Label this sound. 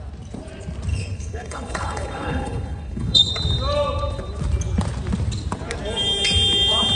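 basketball game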